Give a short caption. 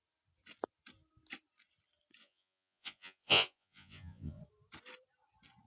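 Hand hoes chopping and scraping into soil between potato plants: scattered faint scrapes and soft knocks.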